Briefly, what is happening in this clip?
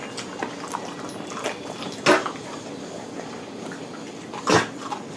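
A dog eating a Milk-Bone dog biscuit: a few short, sharp sounds over a quiet background.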